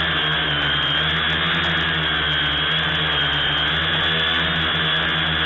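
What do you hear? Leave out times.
Tricopter's electric motors and propellers whining steadily, heard very close from a camera on the craft itself, the pitch wavering slightly as the throttle changes.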